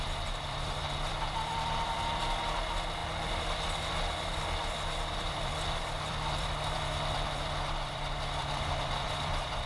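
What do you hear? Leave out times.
Sport motorcycle engine running steadily on the move, with wind rushing over a camera mounted low on its fairing.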